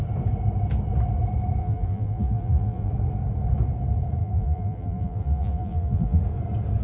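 Hayabusa Shinkansen bullet train running, heard from inside the passenger car: a steady low rumble from the running gear and track, with a steady hum over it.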